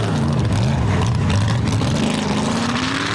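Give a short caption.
Mud racing super truck's engine run hard down the track, its revs rising and falling again and again as the driver works the throttle.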